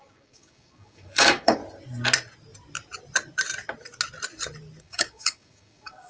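Small hard clicks and taps from an LED bulb's parts being handled: one sharp click about one and a half seconds in, then a run of lighter, irregular ticks and taps.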